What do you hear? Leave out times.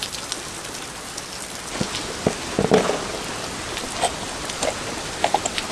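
Steady hiss of falling water.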